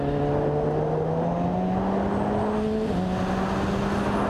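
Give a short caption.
Motorcycle engine heard onboard.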